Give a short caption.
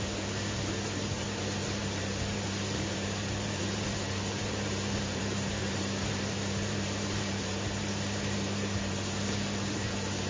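A steady low hum with an even hiss, the drone of running room equipment.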